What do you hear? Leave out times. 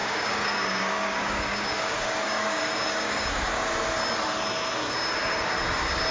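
Kenmore Lift-Up Anti-Tangle upright vacuum running steadily while it is pushed over carpet: a constant rush of airflow with a steady whine on top.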